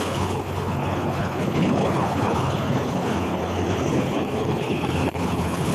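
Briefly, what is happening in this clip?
Heavy diesel trucks passing close on a highway, a steady low engine hum under tyre and road noise, with a couple of brief sharp sounds.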